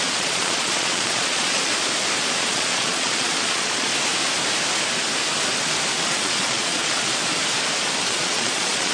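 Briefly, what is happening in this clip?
Waterfall: a steady, unbroken rush of falling water. It is bright and hissy, with little deep rumble.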